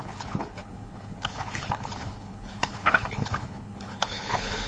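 Pages of a paperback book being turned and handled: quiet paper rustles with a few short soft ticks.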